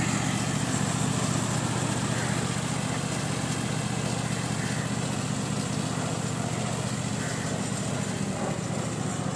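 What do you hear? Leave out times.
Cub Cadet ride-on lawn mower's 22 hp petrol engine running steadily.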